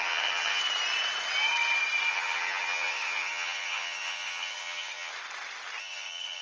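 Concert audience applauding, with a few long, high whistles over the clapping. The whole sound fades out steadily.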